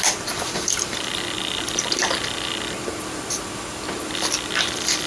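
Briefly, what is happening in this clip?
A person chewing food, with a few scattered soft clicks between stretches of quiet.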